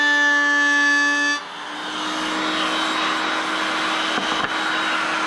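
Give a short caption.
A woodworking power tool's electric motor running with a steady whine made of several tones.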